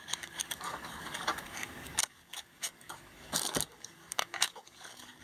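Small cardboard nail-polish boxes handled in the hands: scattered light clicks, taps and short rustles of the packaging, with one sharper click near the middle.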